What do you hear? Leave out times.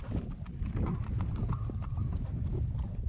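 A ridden horse's hooves clip-clopping at a brisk gait, heard close from the saddle, as it moves from a tarmac lane onto a muddy dirt track.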